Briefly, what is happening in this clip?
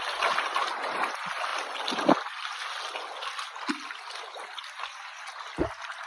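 Small waves lapping and gurgling against the rocks at the water's edge, rising and falling irregularly.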